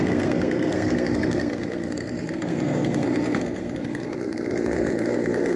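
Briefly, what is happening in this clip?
Gas chainsaw engine running steadily, with a fast even pulsing. A couple of faint knocks from an ice chisel chipping at the ice come through over it.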